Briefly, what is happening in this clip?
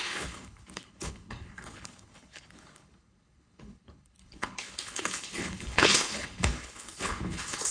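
Glossy slime mixed with clay and small beads being squeezed, stretched and pressed by hand, giving sticky crackling and popping in irregular clusters with short pauses between handfuls.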